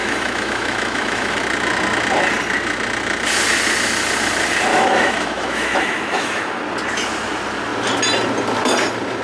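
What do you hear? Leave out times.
Heavy-haul truck with a long multi-axle trailer moving slowly: a steady rumble of engine and rolling tyres, broken several times by short sharp sounds.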